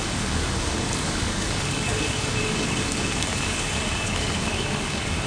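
Steady rain falling, an even hiss with small patters of drops. A faint, high steady tone joins about two seconds in.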